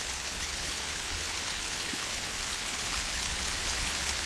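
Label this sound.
hiss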